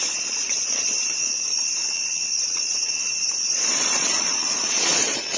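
Forest insects droning steadily at a high pitch. A faint rustle of leaves being handled comes in about three and a half seconds in.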